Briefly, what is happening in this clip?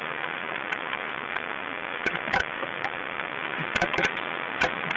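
Hail falling: many irregular sharp clicks of hailstones striking, denser in spells, over a steady hiss.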